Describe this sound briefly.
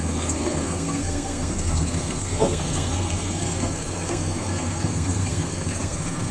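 Lentil fritters (piyaju) sizzling steadily as they deep-fry in hot oil, with a few light taps of a metal spatula turning them.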